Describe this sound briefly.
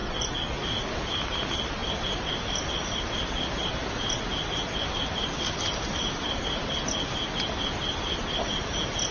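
Crickets chirping at night: a steady run of evenly spaced chirps with a few short breaks, and a higher continuous insect trill above it, over an even hiss.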